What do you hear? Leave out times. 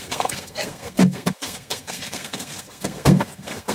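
Wet fabric skin of a teddy bear being scrubbed and kneaded by hand on a tiled floor: quiet rubbing and squelching, with three sharper slaps of the wet cloth spread through it.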